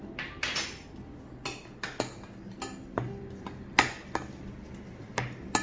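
Metal spoon clinking and scraping against a glass mixing bowl while a thick mashed-banana mixture is stirred, in a run of irregular sharp knocks.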